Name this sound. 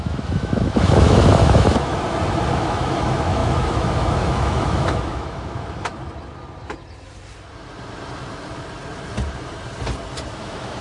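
kei truck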